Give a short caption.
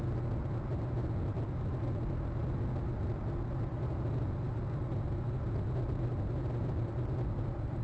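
Steady low rumble with a fainter hiss over it, unchanging throughout, with no distinct events.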